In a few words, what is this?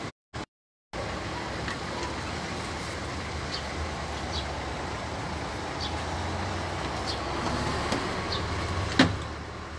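background noise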